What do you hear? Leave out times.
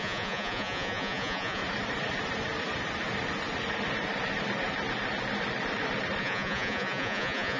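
Band sawmill running steadily, its blade sawing a teak plank: an even machine noise with a constant high whine.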